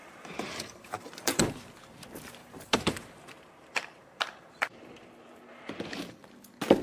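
BMX bike riding on a concrete skatepark: tyres rolling, with a series of sharp knocks and clacks as the wheels land and strike the ramps. The loudest knocks come about a second in and near the end.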